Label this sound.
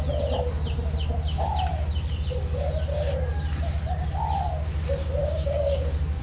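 dove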